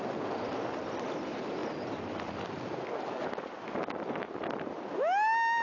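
Wind rushing over the camera microphone during a parachute descent. Near the end, a loud high tone rises quickly and holds steady for about a second.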